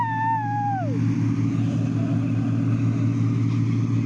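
Steady low engine drone. In the first second a single high-pitched call is held and then falls away at the end.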